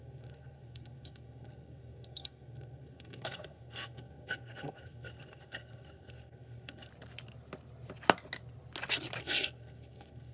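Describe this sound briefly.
Freshly borax-activated slime being stirred and squished by hand.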